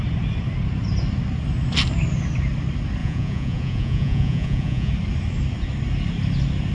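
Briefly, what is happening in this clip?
Outdoor ambience: a steady low rumble of distant traffic.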